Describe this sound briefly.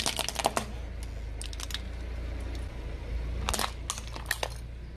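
Car tyre rolling over plastic toys on brick paving, crushing them with several spells of cracking and crackling plastic over the low rumble of the car.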